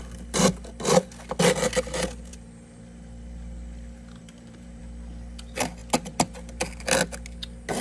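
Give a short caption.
White plastic spatula scraping and crunching soft frost inside a freezer, in quick strokes.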